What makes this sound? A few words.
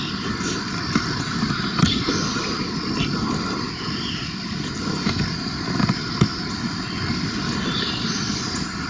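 air rifle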